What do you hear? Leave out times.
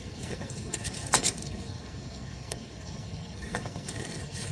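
Scattered sharp ticks of rain drips over a steady low background noise during a thunderstorm.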